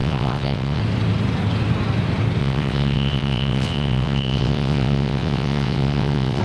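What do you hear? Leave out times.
Steady low rumble of street traffic and idling vehicles, with indistinct voices of people nearby.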